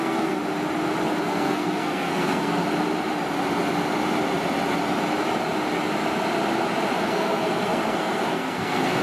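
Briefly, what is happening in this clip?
Mercedes-Benz Actros heavy-haul tractor's diesel engine running at steady revs while slowly pulling a heavy-load trailer: a steady drone with a held tone.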